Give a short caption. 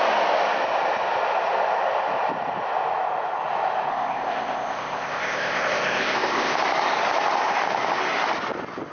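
Locomotive-hauled train passing close at speed.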